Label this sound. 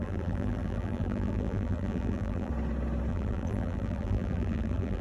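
skid-steer loader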